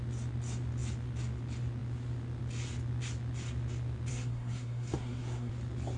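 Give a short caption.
Fine Accoutrements World's Finest Razor, a double-edge safety razor, scraping through lathered four-day stubble in many short, scratchy strokes that come in quick runs. A steady low hum runs underneath.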